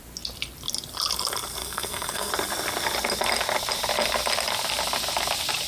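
Dark soda poured into a glass of ice cubes, beginning about a second in after a few small clicks, with a steady fizzing hiss and fine crackle of carbonation.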